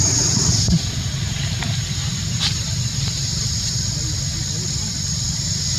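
Insects droning steadily in a high hiss over a low constant rumble, with a sharp click about half a second in and a fainter one a couple of seconds later.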